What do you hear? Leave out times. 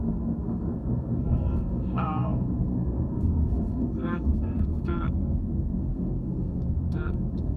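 Steady low road and engine rumble inside a moving car's cabin.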